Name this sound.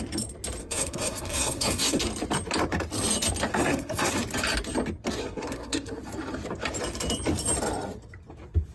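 faucet hoses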